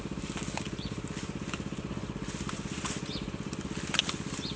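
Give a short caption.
A small engine running steadily throughout, with scattered crackles and snaps from grass and mud being pulled by hand.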